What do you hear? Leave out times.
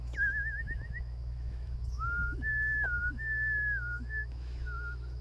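A person whistling a slow tune: held notes with short glides and quick warbling trills, over a steady low rumble.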